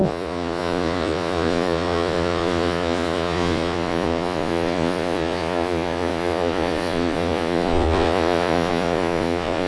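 Mountain river water rushing steadily over rocks, an even noise of flowing current, with a brief low rumble and slight swell in level about seven and a half seconds in.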